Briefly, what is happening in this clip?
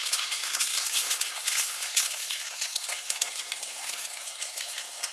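An egg frying in hot oil in a nonstick frying pan, sizzling and crackling steadily.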